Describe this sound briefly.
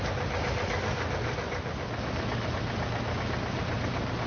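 Engines of several vintage farm tractors running at low speed as they drive past one after another in a slow parade.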